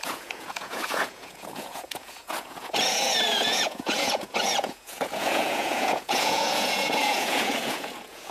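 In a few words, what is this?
child voice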